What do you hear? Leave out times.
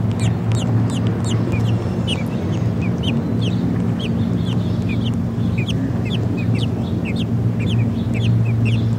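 American robin nestlings begging.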